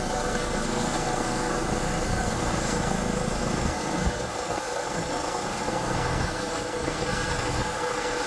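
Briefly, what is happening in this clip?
Air ambulance helicopter climbing overhead after takeoff: a steady turbine whine with several held tones over the rotor noise, loud and unbroken.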